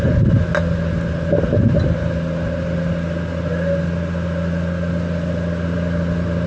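A single sharp click of a golf club striking the ball on a chip shot, about half a second in, with a few soft low thumps around it. Under it runs a steady engine-like mechanical hum.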